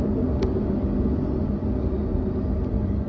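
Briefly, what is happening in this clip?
BNSF intermodal freight train's container cars rolling past: a steady rumble of wheels on rail, with a few faint, brief high squeaks and ticks.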